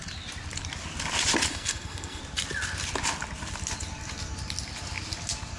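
Gray langurs rummaging in a cardboard box of biscuits on dry leaf litter: scattered crackles and taps over a steady low rumble.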